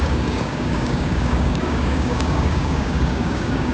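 Steady low rumble aboard a Star Ferry under way: the ferry's engine running, mixed with the rush of water and wind.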